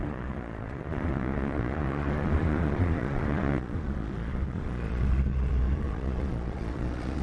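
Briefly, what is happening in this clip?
Airport ambience: a steady low rumble of distant jet aircraft and traffic, mostly low-pitched. It dips and jumps abruptly a few times as the shots change.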